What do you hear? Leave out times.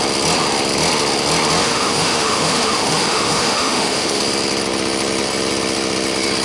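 Troy-Bilt TB70SS two-stroke string trimmer engine running soon after a cold start.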